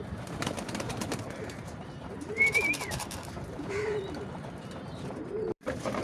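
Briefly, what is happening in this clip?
Racing pigeons cooing, low and repeated, with four short high whistles and a few brief clattering bursts among them.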